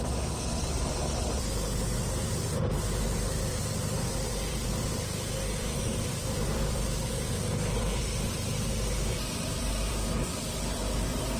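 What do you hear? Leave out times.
Wood lathe running while a hand-held turning tool cuts a spinning block of wood: a steady rasping of the cut over the lathe's motor hum.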